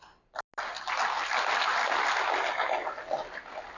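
Audience applause rising about a second in, then gradually dying away.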